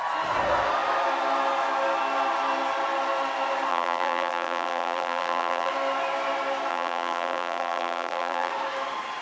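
Men's barbershop chorus singing a cappella: after a brief cut-off, the voices swell back in and hold one loud, sustained final chord for about eight seconds, releasing shortly before the end.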